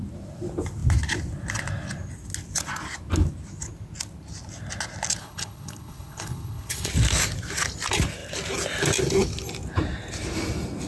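Irregular small clicks and rustling crackles, a few louder clicks grouped about seven to eight seconds in.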